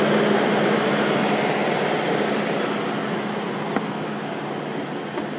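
Steady hum and rush of machinery running, with a constant low tone throughout, easing slightly in level toward the end; a small click about three and a half seconds in.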